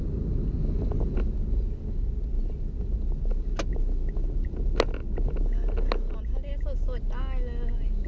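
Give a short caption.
Car interior noise while driving at town speed: a steady low rumble of engine and tyres on the road, with frequent small clicks and knocks. Voices are heard at times over it.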